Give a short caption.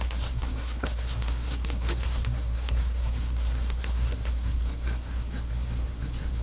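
A handheld soft-tissue scraping tool pressed and dragged over an oiled back close to the microphone, giving a continuous run of irregular crackly, crunchy clicks. A steady low hum runs underneath.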